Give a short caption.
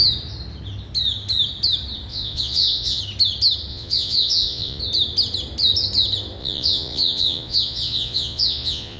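Caged white-eye singing.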